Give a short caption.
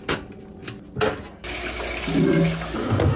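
Bottles and jars being set into the clear plastic door shelves and bins of a refrigerator: a steady string of light knocks and clacks of glass and plastic against plastic.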